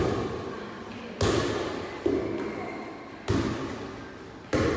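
An air volleyball being struck back and forth in a rally: five sharp slaps about a second apart, each ringing on in the echoing hall.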